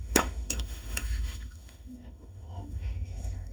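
A metal fork clinking against a dish of stew: one sharp clink about half a second in, a lighter one just after, and a few small clicks near the end, over a low rumble.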